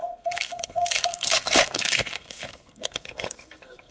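Wrapper of a trading-card pack being torn open and crinkled as the cards are pulled out. There is a run of crackling that is loudest about one and a half seconds in, then a few light clicks.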